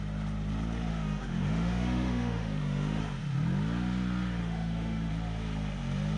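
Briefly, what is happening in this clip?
Side-by-side UTV engine revving up and down over and over as it spins donuts in mud.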